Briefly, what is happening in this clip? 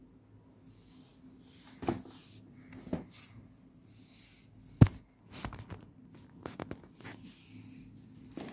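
Hands handling a canvas high-top sneaker close to the microphone, pulling its collar open: scattered rustles, scrapes and knocks.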